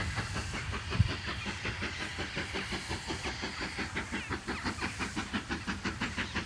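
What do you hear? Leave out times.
GWR Manor class two-cylinder 4-6-0 steam locomotive working a train at speed, its exhaust beating fast and evenly over the rumble of the coaches on the rails.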